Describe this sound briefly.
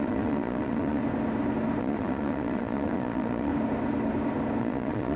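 Mercedes-Benz Citaro bus's OM 457 hLA diesel engine idling at a standstill with a steady hum.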